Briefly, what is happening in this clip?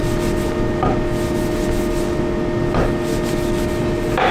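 Pad and hand rubbing an oil finish into a wooden cutting board: a continuous dry rubbing of cloth on wood, with a few light knocks, over a steady hum.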